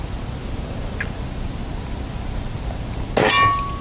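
A single shot from a Diana 54 Airking Pro spring-piston air rifle about three and a half seconds in: one sharp crack followed by a brief metallic ring.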